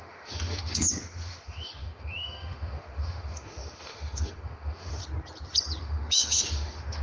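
Small songbirds calling: scattered short chirps and calls, a sharp falling call about half a second in and a quick cluster of calls near the end, over a steady low rumble.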